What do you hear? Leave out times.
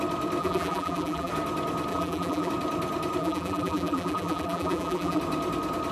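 CNY E960 computerised sewing and embroidery machine sewing a test stitch through fabric at a steady speed.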